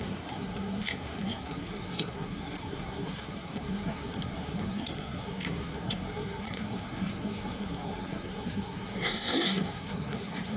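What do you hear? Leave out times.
Close-miked chewing of stir-fried spaghetti: many soft wet mouth clicks over a steady low hum.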